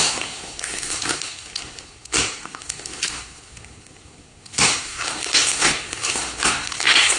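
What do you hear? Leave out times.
Hands squishing and kneading a glossy slime mixed with small beads: irregular crackles, pops and sharp clicks in bursts, with a few quiet pauses.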